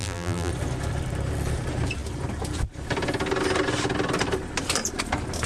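Boat's outboard motor idling steadily.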